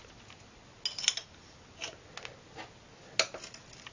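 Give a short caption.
Irregular metallic clicks and clinks of a wrench and socket on the 14 mm alternator pivot bolt as it is loosened to slacken the serpentine belt.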